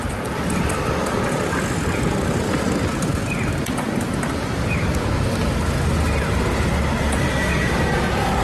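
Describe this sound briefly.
Street sound heard from a moving bicycle.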